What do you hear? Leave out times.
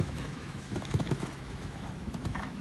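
Hooves of a cantering horse on a sand arena footing: a run of dull, muffled thuds.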